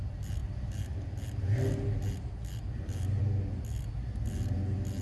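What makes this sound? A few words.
ratchet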